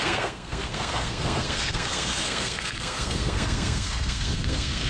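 Wind rushing over an action camera's microphone while skiing, mixed with the hiss of skis sliding on snow. It dips briefly a little under half a second in, then goes on steadily.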